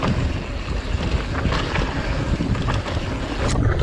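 Mountain bike rolling down a dirt forest trail: a steady rush of wind buffeting the microphone over tyre and drivetrain rattle, with a few sharp clacks from the bike, the loudest a knock near the end.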